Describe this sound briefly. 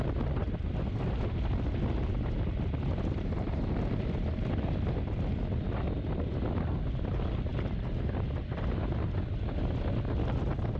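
Wind rushing over the microphone of a camera on a motorcycle riding at about 60 km/h: a loud, steady rumbling rush, strongest in the lows, with no clear engine note.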